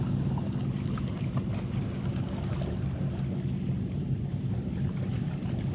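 Steady low motor hum with wind and water noise.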